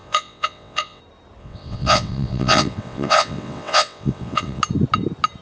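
A stick tapping and rubbing on the ridged outside of a tin can: sharp metallic taps that each ring briefly. Four light taps come first, then after a short pause four louder, evenly spaced taps, then a quicker run of taps near the end, with a rough scraping rub under them.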